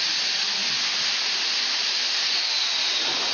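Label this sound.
vacuum gripper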